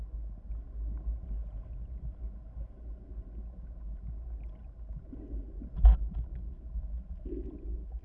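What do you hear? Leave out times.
Underwater sound through a camera housing: a steady muffled low rumble of water.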